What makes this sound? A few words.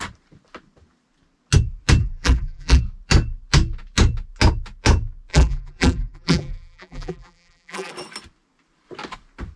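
wood strikes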